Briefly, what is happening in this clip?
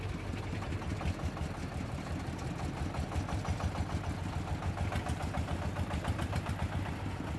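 Single-cylinder diesel engine of a công nông three-wheeled farm truck idling, a steady rapid beat of firing strokes.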